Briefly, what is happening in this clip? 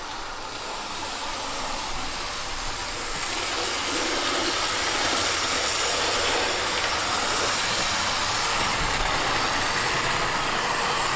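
OO-gauge model Class 29 Bo-Bo diesel locomotive running at speed with its coaches: the motor and gears give a steady, noisy rattling buzz, the 'bag of nails' sound, mixed with the wheels running on the track. It runs smoothly, without stalling.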